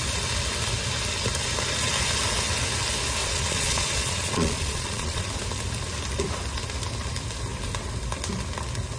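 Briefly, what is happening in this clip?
Tomato paste frying in a non-stick pan, sizzling steadily with a few short knocks.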